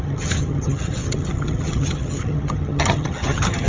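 Foil and paper drink-mix sachets being handled: rustling and sliding against one another as they are fanned in the hand and picked through in a box, with small scrapes that grow busier near the end.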